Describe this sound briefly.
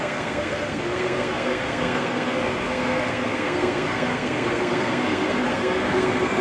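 Three-rail O-gauge model trains running on metal track.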